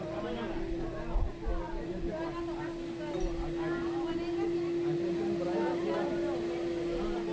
Socorro, Santander, Plaza de Mercado
frutas, verduras, jugos